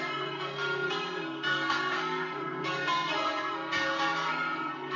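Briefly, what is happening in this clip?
Church bells swinging in a full electric 'doppio' peal, heard close up inside the belfry: loud, overlapping clapper strikes in quick succession over a steady ringing hum, continuing without a break.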